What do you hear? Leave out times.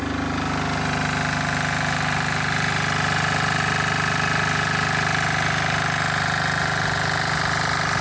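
MEP-831A military generator's single-cylinder diesel engine running steadily under load.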